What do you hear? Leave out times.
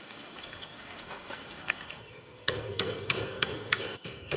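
A hammer driving fence staples to tack a wire livestock panel back onto a wooden post.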